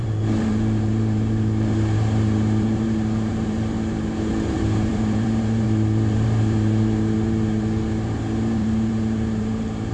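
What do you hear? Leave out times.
Twin piston engines and propellers of a Piper Aerostar droning steadily in cruise flight, heard from inside the cabin: a constant low hum with a wash of air noise.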